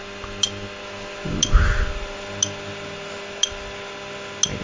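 LG microwave oven running with a steady hum, and a sharp tick about once a second. A brief low rumble about one and a half seconds in.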